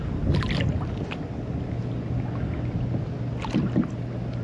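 Water sloshing and splashing around a kayak, with a few short knocks and splashes: about half a second in and twice just before the end. A steady low hum runs underneath.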